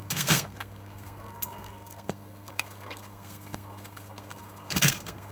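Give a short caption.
Industrial Seiko sewing machine stitching vinyl upholstery in short runs, its motor humming steadily between them.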